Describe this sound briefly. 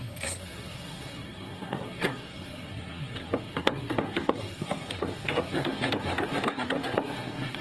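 Metal tools and loose bolts clinking and tapping while the CVT cover bolts of a Honda Vario scooter are undone and the cover is worked loose.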